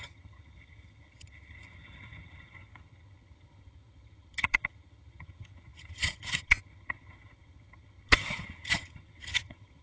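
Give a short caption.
Honda ATV engine idling steadily, with several short bursts of clatter and knocks close to the microphone.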